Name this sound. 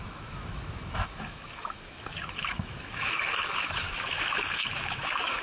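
water splashing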